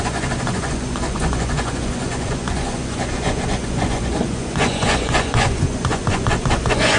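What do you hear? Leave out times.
Staedtler 0.3 mm pigment liner scratching on sketchbook paper.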